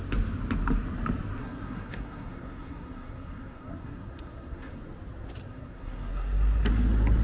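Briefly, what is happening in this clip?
A car passing close by.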